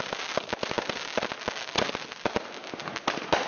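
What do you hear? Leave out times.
Many consumer fireworks going off at once: a dense, continuous crackle of firecrackers and sharp pops and bangs.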